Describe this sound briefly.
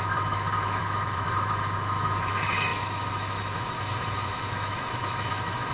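Drill press motor running steadily while a small twist bit bores into a cast aluminium router insert plate.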